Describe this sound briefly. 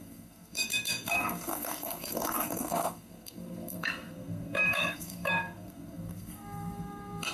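A whisk beating a thin batter in a glass bowl.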